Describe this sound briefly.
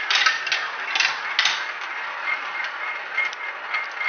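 Motorized chain-driven marble elevators running with a steady mechanical whir, while glass marbles roll along plastic track and circle in plastic funnel bowls, with many sharp clicks and clacks as the marbles hit track pieces and each other.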